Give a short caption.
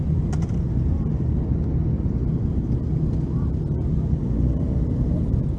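Many motorcycle engines idling together in a large gathering of bikes, a steady low rumble, with voices in the background.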